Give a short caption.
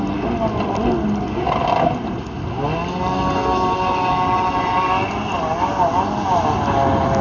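Stand-up jet ski's engine running across the water, its pitch dipping and climbing again several times as the throttle comes off and back on through turns.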